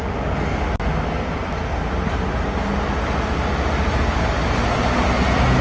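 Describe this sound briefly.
TEP70 diesel locomotive running light with its 16-cylinder diesel engine working, growing steadily louder as it approaches and passes, with wheel and rail noise.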